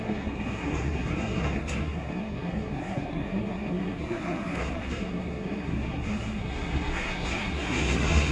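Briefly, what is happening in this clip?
Tram running, heard from inside the passenger saloon.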